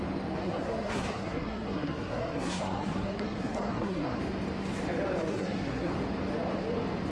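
Steady room noise of a dance hall with a constant low hum and faint voices in the background. Two brief soft swishes come at about a half and two and a half seconds in.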